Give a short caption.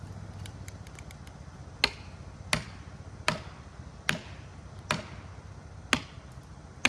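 Hammer blows on a felling wedge driven into the cut at the base of a poplar.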